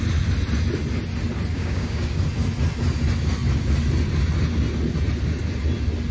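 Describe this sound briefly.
Coal train's hopper cars rolling past close by: a steady, loud low rumble of steel wheels on rail.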